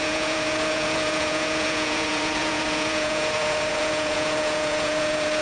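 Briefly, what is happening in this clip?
Aerobird Extreme RC plane's electric motor and propeller buzzing loudly at a steady pitch over a constant hiss.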